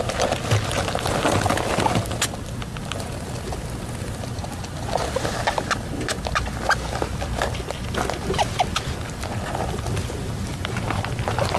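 A group of rats feeding in a cage: irregular crunching and clicking as they gnaw, with short squeaks mixed in.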